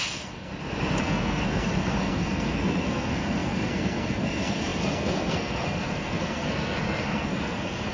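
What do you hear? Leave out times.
A train running by.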